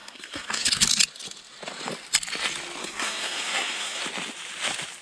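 Footsteps and rustling through dry leaf litter and brush on a woodland slope, with irregular crackles and snaps of twigs and leaves underfoot.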